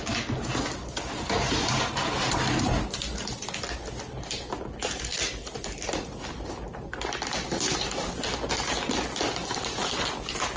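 Scattered light clicks and taps with some rustling, irregular throughout: hands handling a strip of tape and gift wrapping.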